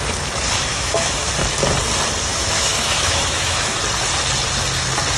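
Jackfruit and shrimp curry sizzling in a nonstick pan as a wooden spatula breaks up and stirs the pieces, with a few light knocks of the spatula. The curry is almost done, its liquid cooking down. A steady low hum runs underneath.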